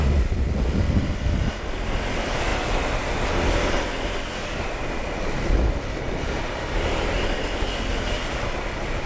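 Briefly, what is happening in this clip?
Motorcycle engine running at town speed as it rides along, under steady road and wind noise on a helmet-mounted microphone.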